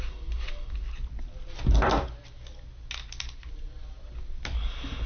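Small metal paintball-gun regulator parts being handled and screwed back together by hand: quiet clicks and rubbing, with one louder thump about two seconds in.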